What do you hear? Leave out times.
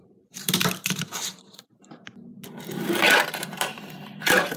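Tech Deck fingerboard's small wheels rolling over a tabletop and plastic ramps, with sharp clacks as the board pops and lands.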